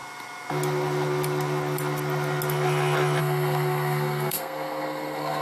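Small motor of a homemade tensile test rig running with a steady hum, pausing for about a second near the start and then resuming, as it pulls a 3D-printed plastic compact tension specimen. A single sharp crack about four seconds in, as the specimen starts to fracture, followed by a short burst of noise just before the end.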